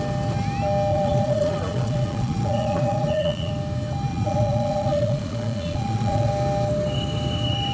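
Railway level-crossing warning alarm sounding a steady two-tone ding-dong, a higher and a lower note alternating about once a second each, warning that a train is coming and the barrier is closed. A steady low rumble runs underneath, and a brief high tone sounds near the end.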